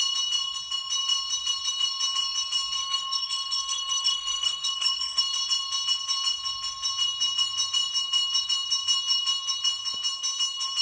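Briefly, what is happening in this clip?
Brass temple bell rung continuously and rapidly during the aarti lamp offering of a puja, its clear ringing tones sustained without a break.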